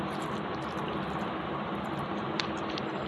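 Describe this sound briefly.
Fingers mixing rice with curry on a plate and a person chewing, as soft, scattered squishy clicks over a steady hiss.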